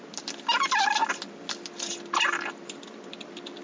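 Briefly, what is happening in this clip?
Scissors snipping and prying at a small plastic makeup package, with faint clicks and crinkling.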